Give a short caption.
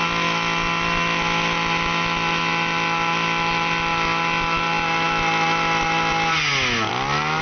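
Mitsubishi T130 brush cutter's small 23cc two-stroke engine revved and held at high speed.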